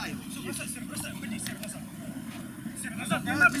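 Players' voices calling out on the pitch, faint and scattered at first, with several voices overlapping near the end, over a steady low background rumble.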